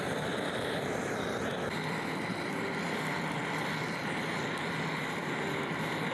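Handheld butane gas torch running with a steady jet of flame played onto split firewood to light a fire pit.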